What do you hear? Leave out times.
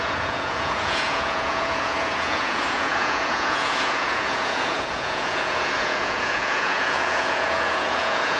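Airliner's engines running steadily: an even rushing noise with a steady whine through it.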